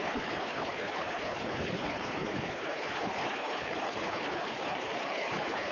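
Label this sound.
river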